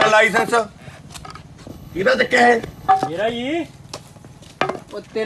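Short stretches of men's speech with a few sharp clicks or taps in the pauses between them, the loudest tap near the end.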